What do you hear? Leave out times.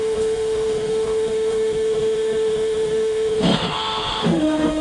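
Stepper motors of a DIY CNC gantry whining in steady tones while the laser head traces letter outlines.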